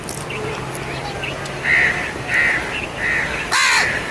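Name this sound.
crow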